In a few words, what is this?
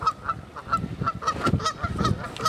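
goose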